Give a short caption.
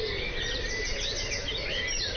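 Songbirds chirping and trilling over a faint steady background, with many short rapid trills repeated one after another.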